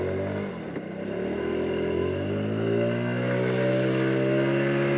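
A 2022 Mondial Turismo 80cc motorcycle's engine pulling away. The revs climb, fall back about a second in, then climb again and settle to a steady cruise.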